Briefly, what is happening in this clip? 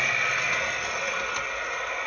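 OO gauge model diesel locomotive running on the layout's track, giving a steady motor and wheel running noise.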